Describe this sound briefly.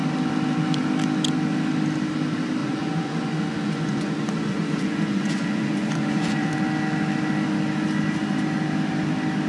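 Boeing 747-400 turbofan engines heard from inside the cabin during the climb after takeoff: a steady drone with several held humming tones over a rush of air.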